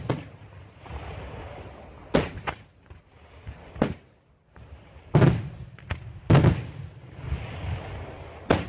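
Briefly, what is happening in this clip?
Daytime aerial firework shells bursting overhead in over a dozen sharp, loud bangs at uneven spacing, each trailing off in an echo. They are smoke-and-report shells, seen only as white puffs in the daylight sky.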